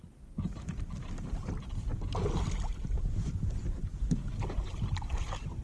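Water splashing and sloshing beside a plastic fishing kayak as a hooked smallmouth bass thrashes at the surface. A low rumble of wind on the microphone starts about half a second in.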